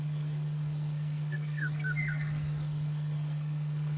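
A Eurasian golden oriole sings a short phrase of sliding notes about one and a half seconds in, with a fast run of very high, thin notes alongside. A steady low hum runs underneath throughout.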